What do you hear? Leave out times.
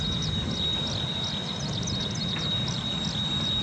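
Kawasaki T-4 jet trainer's turbofan engines running at taxi power as it rolls past: a steady high whine over a low rumble.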